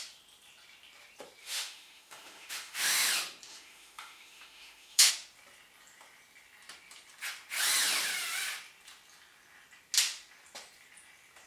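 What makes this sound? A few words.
drill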